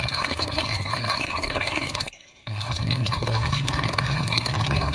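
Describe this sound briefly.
A stream of thick liquid paint pouring and splattering, in three long stretches.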